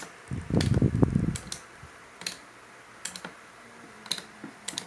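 Sharp plastic clicks about once a second: the electric drill's trigger switch being pressed and released while the circuit is checked for continuity. A louder low rubbing rumble about a second in and again near the end.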